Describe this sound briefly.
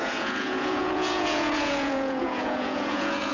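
Several Group A touring cars racing past at high revs, their overlapping engine notes rising and falling as they brake, shift and accelerate through the corners.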